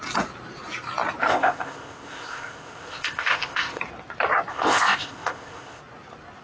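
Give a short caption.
Pages of a picture book being turned and handled: several short paper rustles and flaps.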